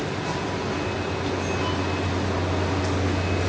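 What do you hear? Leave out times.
Steady low hum of supermarket refrigeration and ventilation over a continuous background hiss, with a few faint clicks.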